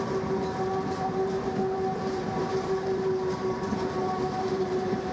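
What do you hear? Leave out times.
A train of empty Ealos open freight wagons rolling slowly through a yard, their wheels clattering and the bodies rattling.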